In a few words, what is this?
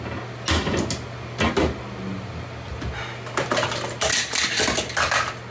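cabinet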